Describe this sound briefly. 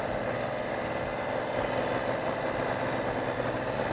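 Bridgeport milling machine running a six-insert carbide face mill at about 660 RPM, taking a shallow fifteen-thousandths finishing cut across cast iron: a steady machining sound with several steady tones, even in level throughout.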